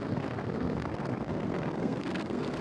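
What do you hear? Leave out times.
Steady wind buffeting the microphone over storm surf breaking and washing up a sandy shore of the Baltic Sea.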